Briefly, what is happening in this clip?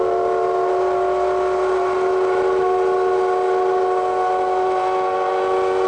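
Steam whistle of the C58 239 steam locomotive.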